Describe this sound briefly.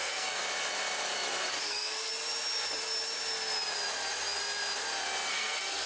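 Abrasive strip sanding a wooden knife handle in quick back-and-forth strokes.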